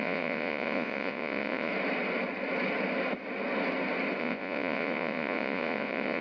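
A shortwave receiver in AM mode on 6070 kHz gives out a steady hiss and static, with faint steady tones in the noise. The level dips briefly twice, about a third and halfway through.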